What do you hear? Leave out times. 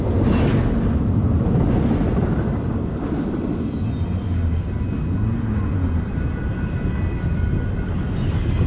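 Long freight train rolling around a tight curve: a steady low rumble of locomotives and cars.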